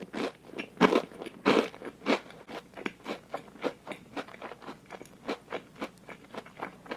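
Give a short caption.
Close-miked chewing of batter-coated deep-fried Oreos: quick, moist crunching clicks.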